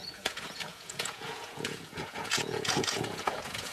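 A lion making a run of short, low growls about two to three and a half seconds in, while holding a wildebeest it has caught in a mud pit. Faint clicks are scattered through.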